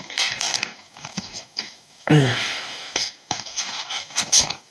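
Handling noise from a plastic DVD case and its cardboard sleeve: sharp plastic clicks in the first second, a longer scraping rustle about two seconds in, and a few more clicks near the end.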